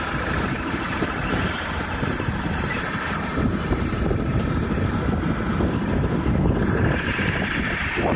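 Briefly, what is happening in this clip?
Motorboat engine running steadily under way, mixed with the rush of water and wind.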